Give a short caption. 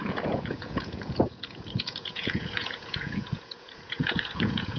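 Gravel bike tyres crunching and rattling over a loose gravel track, an uneven stream of small clicks and knocks with wind on the microphone.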